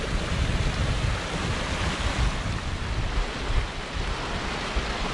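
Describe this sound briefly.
Wind buffeting the microphone in uneven gusts, over the steady rush of a small mountain burn tumbling down over rocks.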